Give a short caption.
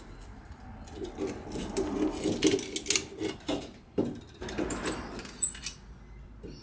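Blacksmith's tongs clinking and scraping against a wire-bound stack of steel knife blanks as they grip and lift it from the forge.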